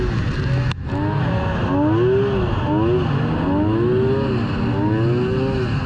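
Vintage two-stroke snowmobile engine at race speed, revving up and down again and again as the throttle is worked, with the rush of snow and wind over it.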